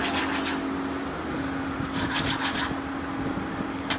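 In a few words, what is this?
block rubbing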